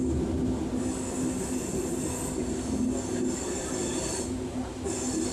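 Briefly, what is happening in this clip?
Steel train wheels squealing in several high-pitched stretches over the steady rumble of a loaded coal train's cars rolling past close by.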